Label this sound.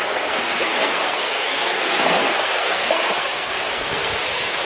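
waves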